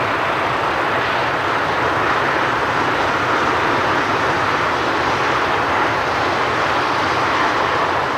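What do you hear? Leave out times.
Distant jet engine noise of a Boeing 777 rolling out along the runway after landing: a steady, even rushing sound.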